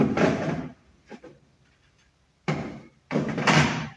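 Plastic socket faceplate being slid and pressed against its back box, giving short scraping, rubbing noises: a loud one just after the start, a faint one, then two more close together near the end.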